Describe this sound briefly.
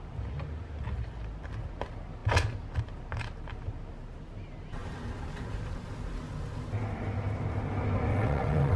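Knife and food being handled on a wooden cutting board.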